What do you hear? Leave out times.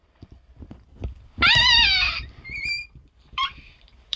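A boy's high-pitched wordless cries at the burn of spicy hot sauce.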